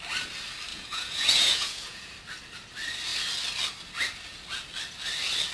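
Electric four-wheel-drive RC buggy with a 13.5 brushless motor driving on a concrete floor. The tyres and drivetrain make a hissing, scrubbing sound that swells and fades as it speeds up and turns, with short rising motor whines on each burst of throttle. The loudest pass is about one and a half seconds in.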